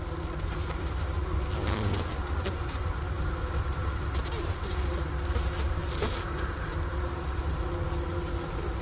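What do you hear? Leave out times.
Honeybee colony humming steadily inside a wintering hive, heard from within at the hole in the inner cover: the bees are clustered against the cold.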